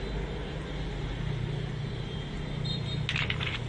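Rough agate stones clicking against one another as a hand picks through a pile: a quick cluster of clicks about three seconds in, over a steady low background hum.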